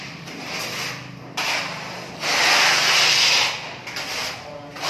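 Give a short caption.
A flat-bladed plastering tool scraped across a plastered wall in long strokes.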